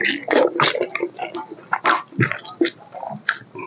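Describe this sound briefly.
Close-up chewing and wet mouth smacking of a person eating pork and rice, heard as a run of short, irregular sounds.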